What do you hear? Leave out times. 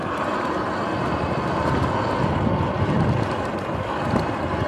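Electric dirt bike running along a sandy trail: a steady motor whine over tyre rumble and wind on the microphone.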